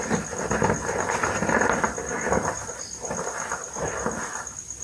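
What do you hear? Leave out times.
Hands crushing and crumbling reformed gym chalk balls: dry crunching and crackling as the pressed chalk breaks and sifts to powder, with soft thuds as lumps are squeezed and dropped.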